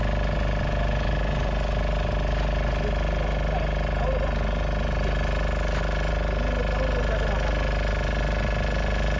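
Fishing boat's engine running steadily, a loud, even drone with a fast, regular knock.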